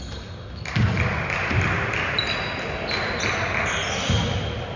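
A basketball bouncing on a gym floor: a few separate thuds, the first about a second in and another near four seconds, echoing in the hall over a steady background of game noise.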